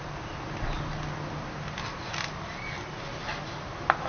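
Knife cutting salt-cured sardine fillets into thin strips on a plastic cutting board: a few faint, short scrapes of the blade, with a sharper click about four seconds in.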